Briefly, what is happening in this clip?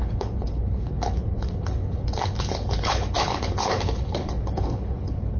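Foil wrapper of a 1998 Topps Gold Label football card pack crinkling and being torn open by hand, with the cards sliding out.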